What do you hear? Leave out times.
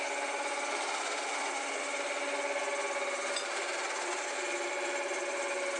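Electric Power Plus stand mixer running steadily with its twin beaters turning through cake batter in a stainless steel bowl. Its motor gives a steady hum with a high pitched tone over the churning of the beaters.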